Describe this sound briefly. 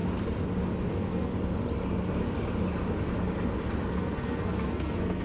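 A ship's engine droning steadily, a low hum that holds one pitch.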